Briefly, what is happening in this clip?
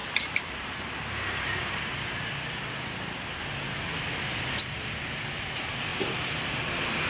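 Steady rushing noise at a bánh xèo cooking station, with a few light metallic clicks as tongs and pan lids are handled.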